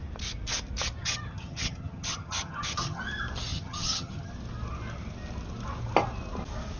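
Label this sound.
spray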